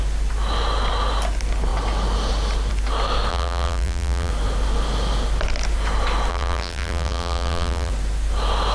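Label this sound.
breathing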